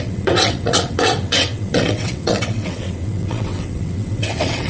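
Metal fork scraping and knocking inside a frying pan as pasta is cleared out onto a plate: about seven quick strokes in the first two and a half seconds, then two fainter ones.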